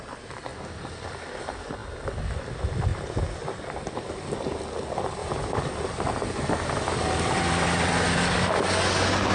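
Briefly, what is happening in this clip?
A 2020 Haval H9 SUV drives up the gravel track and past, its engine humming and its tyres crunching over gravel and brushing through scrub.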